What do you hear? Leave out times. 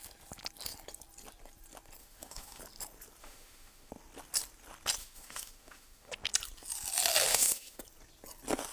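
Close-up crunching and chewing of crisp, charred flatbread.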